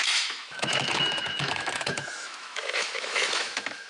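Small hard objects being handled: a quick run of light clicks and jingles mixed with rustling, some of them briefly ringing.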